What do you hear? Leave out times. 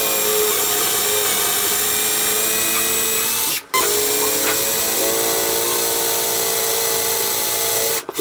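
Cordless drill driving screws into wood.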